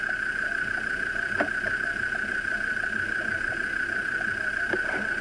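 Off-road vehicle's engine running at low speed, heard close under the bonnet, with a steady high whine over it and a few sharp knocks about one and a half seconds in and near the end.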